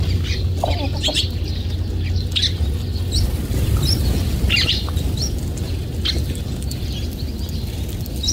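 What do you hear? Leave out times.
Flock of Eurasian tree sparrows feeding, giving faint, scattered short chirps.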